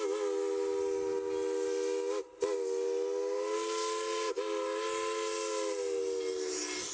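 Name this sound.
steam whistle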